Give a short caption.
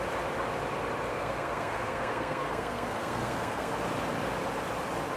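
A tour boat's engine running steadily, a constant hum with no change in pace.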